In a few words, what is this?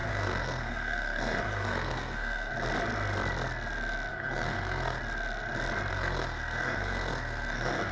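engine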